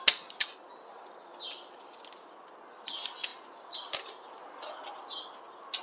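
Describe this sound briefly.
Dry twigs and branches snapping and cracking at irregular intervals, with short rustles of brush in between, as thin wood is cut and cleared by hand.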